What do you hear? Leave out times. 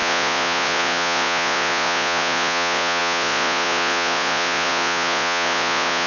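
Steady rain falling on rainforest foliage: an even, unbroken hiss with no let-up.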